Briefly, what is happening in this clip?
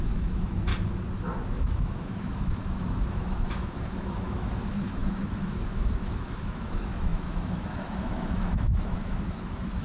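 Evening insect chorus of crickets.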